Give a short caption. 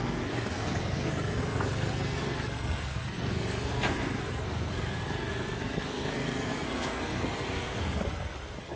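A small motorbike engine running steadily while riding over a dirt road.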